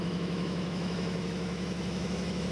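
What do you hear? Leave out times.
MÁV class M41 diesel-hydraulic locomotive's V12 diesel engine running steadily at close range.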